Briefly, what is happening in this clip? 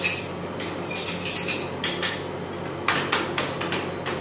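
Metal ice-cream spatulas tapping and scraping on a frozen metal cold plate while ice cream is worked into a flat sheet.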